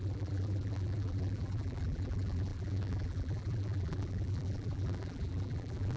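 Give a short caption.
A loud car engine and exhaust running steadily with a deep low drone, heard from inside the car, distorted by overloading the camera's microphone.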